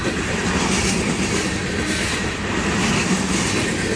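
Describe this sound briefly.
Loaded trash train's container cars rolling past on the near track.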